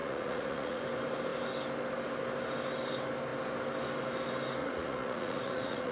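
Hand file stroked against a metal shaft turning in an Emco V13 lathe, about five scraping strokes roughly a second apart, over the steady hum of the lathe running at slow speed. The file is deburring the part and taking it down a hair to fit a universal joint.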